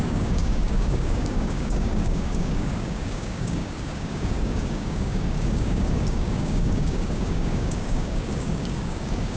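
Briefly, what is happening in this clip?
Thunderstorm: steady heavy rain with rolling thunder.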